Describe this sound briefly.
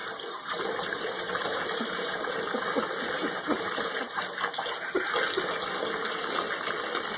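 Water running steadily from a bathtub tap into the tub, an even rushing hiss that starts suddenly.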